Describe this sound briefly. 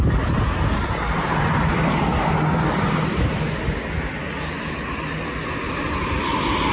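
Road traffic on a wide city street.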